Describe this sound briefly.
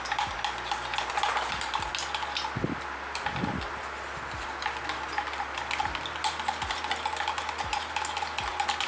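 Dye mixture of fabric paint and alcohol being stirred in a small plastic pot, the stirring stick clicking and scraping against the sides in quick, irregular taps.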